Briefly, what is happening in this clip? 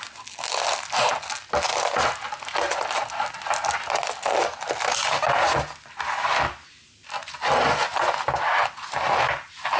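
Kitchen scissors cutting through a baked pizza's crisp crust and toppings: irregular crunching and crackling snips, with a few short pauses between cuts.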